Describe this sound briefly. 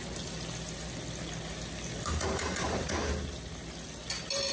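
Onions and chopped tomatoes sizzling steadily in hot oil in a frying pan.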